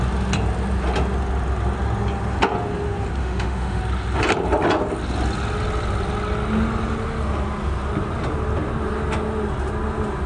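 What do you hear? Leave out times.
CAT 320D hydraulic excavator's diesel engine running under digging load.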